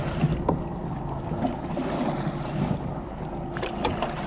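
Fishing boat on open ocean water: a steady wash of water and wind noise on the microphone, with a few light knocks about three and a half to four seconds in.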